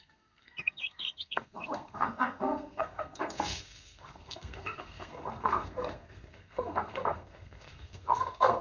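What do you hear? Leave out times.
Domestic hens clucking as they peck at scattered feed.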